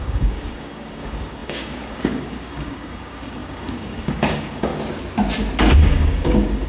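An interior door being handled and opened: a few scattered clicks and knocks, the loudest a thump about five and a half seconds in.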